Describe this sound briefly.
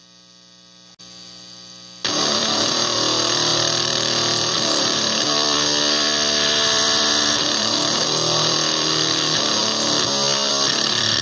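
Electric guitar through a Basic Audio Pendulum pedal in oscillation mode, set squelchy, crackly and extreme: a loud, noisy, crackling fuzz with guitar notes showing through it now and then.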